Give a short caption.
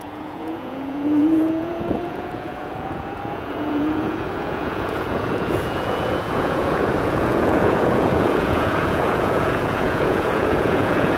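Steady rushing noise of a vehicle in motion.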